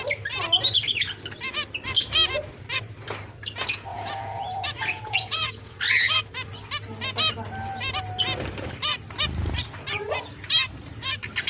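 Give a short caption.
Zebra finches calling.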